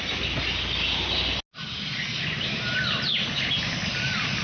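Outdoor background hiss with a few short bird chirps in the second half. The sound cuts out completely for a moment about one and a half seconds in.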